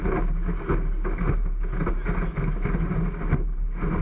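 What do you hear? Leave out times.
Loud, steady rush of wind on the camera and water streaming past the hull of a Cherub skiff sailing fast downwind, with a constant low rumble.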